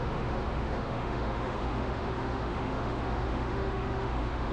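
Steady drone of a running motor, with a low hum and a few steady tones held throughout.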